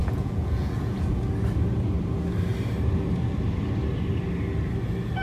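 Electric commuter train moving slowly through the station below, heard as a steady low rumble. Near the end a clear, steady ringing tone starts up over it.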